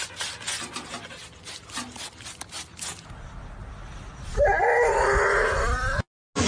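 Boxer dog giving a wavering, drawn-out groan for about two seconds, starting a little past the middle; before it, only faint ticks.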